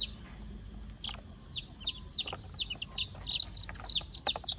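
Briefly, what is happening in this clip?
Baby chickens peeping.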